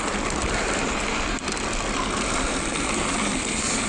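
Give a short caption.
Electric mountain bike rolling down a rocky dirt singletrack: tyre noise over dirt and stones, rumble of wind on the microphone, and a few sharp clicks and rattles from the bike.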